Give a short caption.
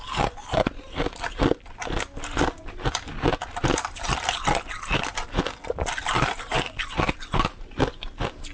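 Ice being bitten and chewed close to a clip-on microphone: a dense, continuous run of sharp cracks and crunches as hard clear ice breaks between the teeth.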